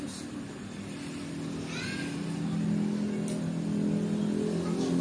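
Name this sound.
engine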